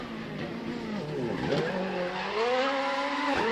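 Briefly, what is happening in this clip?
Ford Fiesta WRC rally car's turbocharged four-cylinder engine at high revs.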